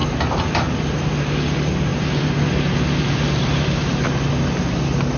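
Toyota Fortuner SUV driving along a dirt track, its engine a steady drone.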